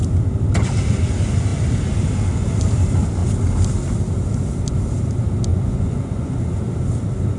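Car engine running at low speed, a steady low hum heard from inside the cabin, with a few light clicks.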